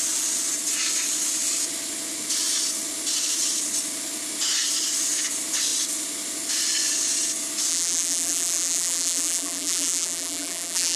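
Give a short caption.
Blast-cabinet sandblasting gun spraying abrasive at die-cast toy tractor parts.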